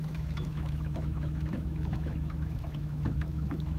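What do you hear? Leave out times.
Motorboat engine idling, a steady low hum, with a few faint knocks and water slaps.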